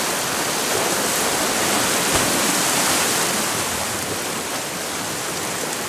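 Sea surf washing against the rocks, a steady rush of water that swells a little about two seconds in.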